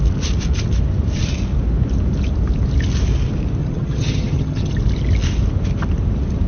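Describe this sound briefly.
Outdoor ambience: a steady low rumble.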